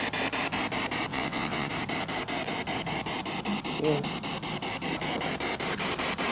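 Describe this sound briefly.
Spirit box sweeping rapidly through radio stations.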